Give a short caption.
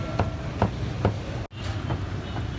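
Steady low rumble of street traffic with scattered sharp knocks of cleaver chops on a wooden block.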